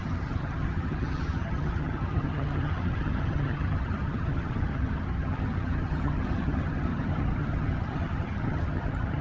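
Steady rumble of road traffic, a continuous low hum with an even hiss over it and no single vehicle standing out.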